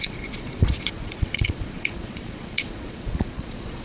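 Thin aluminum from a drink can, painted with Imron, being crumpled by hand: irregular sharp crinkles and snaps of the metal, scattered through.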